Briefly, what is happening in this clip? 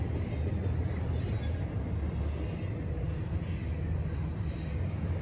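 Double-stack container well cars of a Norfolk Southern intermodal freight train rolling past, a steady noise of steel wheels on the rails with the rattle of the cars.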